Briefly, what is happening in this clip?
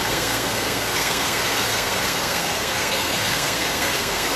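A steady, even hiss with no distinct knocks or tones.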